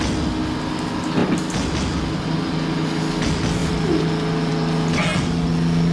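Soundtrack of a South Indian action-film fight scene: a steady drone of held low tones that shifts pitch in steps a couple of times, with a few faint hits.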